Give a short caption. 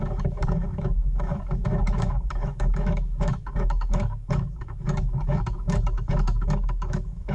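Metal tools clicking and scraping against a BMW ZF five-speed gearbox's aluminium case.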